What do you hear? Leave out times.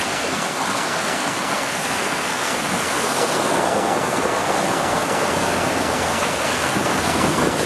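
2014 Range Rover Sport wading through a muddy ford: steady rushing and splashing of water pushed aside by the car.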